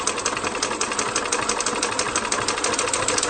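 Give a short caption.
Bernina 1230 (badged Riccar RCM 1230) sewing machine stitching through fabric: a rapid, even needle clatter over the motor.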